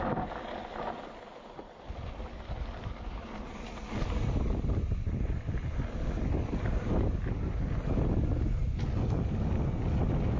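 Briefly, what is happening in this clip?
Wind buffeting the microphone and tyres rumbling over a dirt trail on a mountain bike descent, with scattered knocks from bumps.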